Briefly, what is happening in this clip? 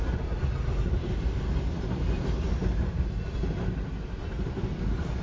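Double-stack intermodal container cars of a freight train rolling past close by: a loud, steady rumble of steel wheels on the rails.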